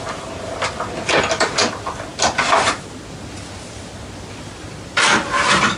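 Small knocks and clatters of objects being handled, in three short groups, the loudest about five seconds in.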